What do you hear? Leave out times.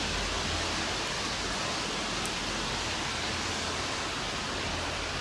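Steady, even outdoor hiss with a faint low rumble beneath, with no distinct events: ambience in light rain.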